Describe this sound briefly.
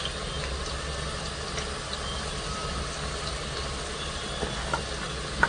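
A pot of broth simmering on a stove with a steady low rumble and hiss.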